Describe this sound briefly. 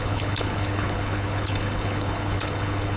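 Soft typing on a computer keyboard: scattered faint key clicks with a few louder keystrokes, over a low steady hum.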